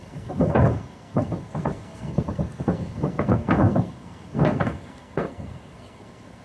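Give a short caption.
Irregular thumps and knocks on a mobile home roof.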